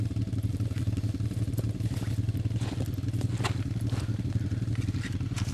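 ATV engine idling steadily, with no revving, and a few light clicks over it.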